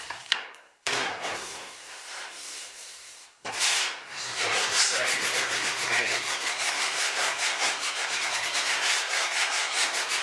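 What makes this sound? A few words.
sanding block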